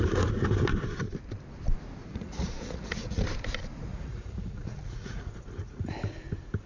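Rustling, scraping and knocking handling noise as a hand-held camera is moved about and the foam-board model plane is handled, with a low rumble underneath. Sharp knocks come right at the start and about one and a half seconds in.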